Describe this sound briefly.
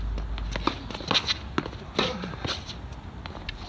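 Tennis balls being struck by rackets and bouncing on the court: sharp pocks at uneven spacing.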